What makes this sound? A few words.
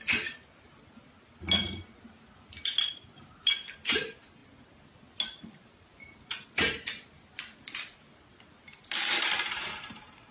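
clinking objects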